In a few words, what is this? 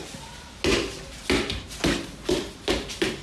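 footsteps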